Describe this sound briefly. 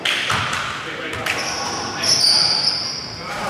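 Live basketball game sound in a gymnasium.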